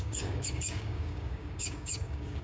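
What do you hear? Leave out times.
Puppies lapping and chewing wet food from a steel bowl.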